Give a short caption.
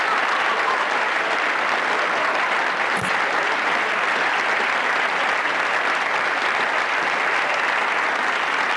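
Steady applause from spectators.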